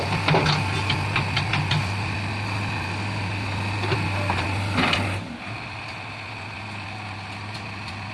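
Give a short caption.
JCB backhoe loader's diesel engine running steadily.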